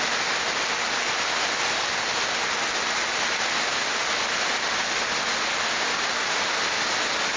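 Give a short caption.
Steady rush of airflow and propeller noise on an FPV aircraft's onboard camera microphone in flight, with a faint hum that wavers slightly in pitch under it.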